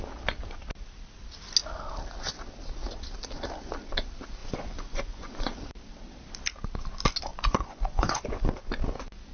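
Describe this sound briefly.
Close-miked eating of chocolate-coated ice cream and crunchy nut-covered chocolate treats: many crisp bites and crunches, with chewing between them.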